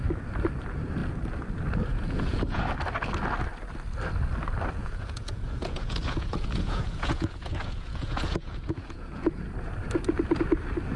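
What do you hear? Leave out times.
Mountain bike ridden along a dirt forest singletrack: wind buffeting the camera microphone over tyre noise on dirt and dry leaves, with frequent rattles and knocks from the bike over rough ground.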